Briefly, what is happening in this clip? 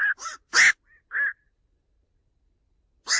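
Black-crowned night heron giving short calls, about ten in three bunches.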